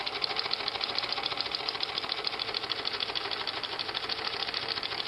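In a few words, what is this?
sewing machine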